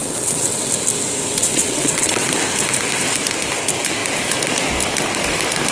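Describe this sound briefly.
N gauge model train running along the track.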